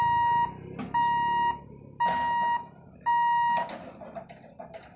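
Level-crossing warning buzzer sounding four long, even beeps, about one a second, while the electric lifting barriers come down. It stops about four seconds in, and a scatter of light clicks and taps follows.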